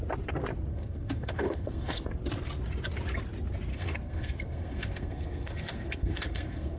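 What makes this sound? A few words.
cat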